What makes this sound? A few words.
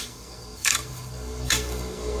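hoe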